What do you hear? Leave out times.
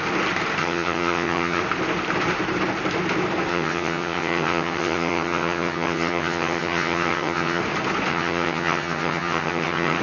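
Steady summer rain falling on the trees and garden: an even, unbroken hiss that holds the same level throughout.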